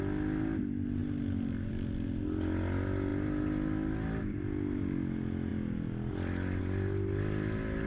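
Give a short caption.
Quad bike (ATV) engine running and revving up and down as it rides a rutted dirt trail, with knocks and rattles from the machine over the bumps.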